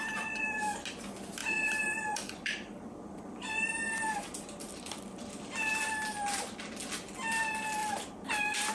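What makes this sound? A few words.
kitten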